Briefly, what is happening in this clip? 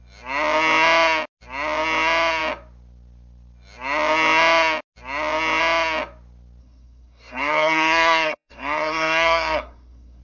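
A cow mooing over and over.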